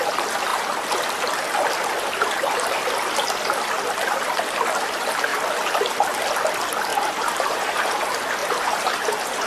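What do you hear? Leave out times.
Creek water rushing and burbling over rocks.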